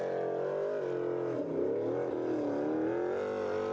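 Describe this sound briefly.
A Formula Offroad buggy's engine revving hard under load as it climbs a steep sand hill.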